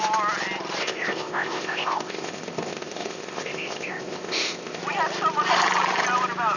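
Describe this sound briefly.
Indistinct voices of people talking at a distance, in scattered snatches, over a steady low hum that runs throughout.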